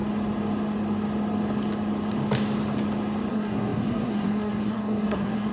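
Small plastic building bricks clicking as they are handled, one sharp click about two and a half seconds in and a fainter one near the end, over a steady low electrical hum.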